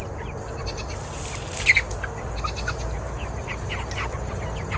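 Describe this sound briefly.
Young meat chickens peeping.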